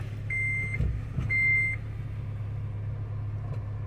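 2006 Honda Element's 2.4-litre four-cylinder engine idling steadily, with a dashboard warning chime beeping twice, about once a second, in the first two seconds. The engine idles without the noise it made at the first start: the corroded battery terminal has been cleaned and tightened.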